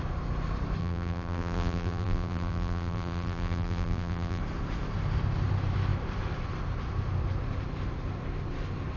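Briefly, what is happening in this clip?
Honda CBR500R's parallel-twin engine running as the motorcycle is ridden along, a steady engine and road sound with no clear rise or fall.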